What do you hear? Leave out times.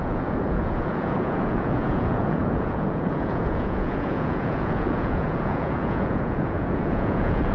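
Whitewater rapids rushing, a loud steady roar of water with wind and water buffeting the microphone.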